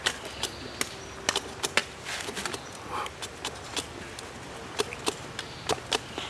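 Knife blade whittling a thin wooden stick: an irregular run of short, sharp scrapes and clicks, a few a second.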